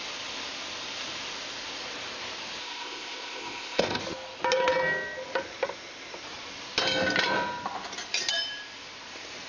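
Lion's mane mushrooms sizzling in oil in a hot frying pan, then, from about four seconds in, a series of metal clanks with brief ringing as a cast-iron skillet is set down on top of them as a press.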